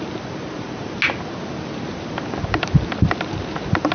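A single sharp click about a second in, followed by a scatter of faint clicks and two soft low knocks, against quiet room tone.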